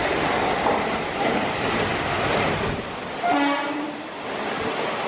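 Deccan Queen express passing the platform at speed behind a WCAM2P electric locomotive: a loud, steady rumble of the locomotive and coaches with wheels clacking over the rail joints. A train horn sounds for about a second just past the middle.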